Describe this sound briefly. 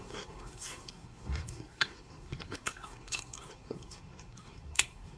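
Crunching bites into a crispy fried spring roll's pastry wrapper and close-miked chewing, in irregular crackling bursts.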